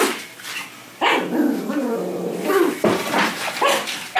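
Small dog barking: several short, sharp barks, with a longer growling stretch a little over a second in.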